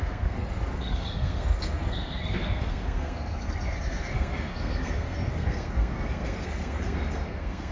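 Small birds chirping and trilling over a steady low rumble, with one quick run of about eight rapid notes in the middle.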